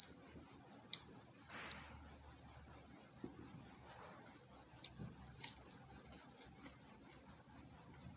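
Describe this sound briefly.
Cricket chirping.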